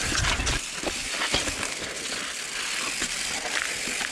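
Mountain bike rolling down a rocky trail: tyres running over rock and dirt with many short clicks and knocks as the bike rattles over the bumps, with a low rumble in the first second.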